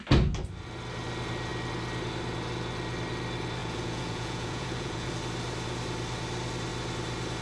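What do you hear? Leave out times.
Sandblast cabinet running: a steady electric motor hum over an even hiss of blasting.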